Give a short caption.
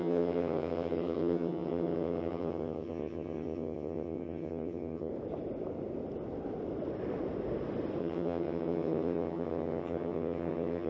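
Ocean surf breaking and washing up the sand, with wind on the microphone.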